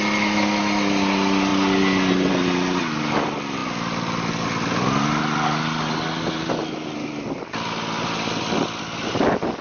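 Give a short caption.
Farm tractor's diesel engine running.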